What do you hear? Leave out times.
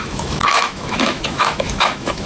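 A piece of eating chalk being bitten and chewed.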